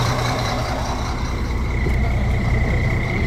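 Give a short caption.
Fishing boat's engine idling, a steady low hum that has been left running and not switched off.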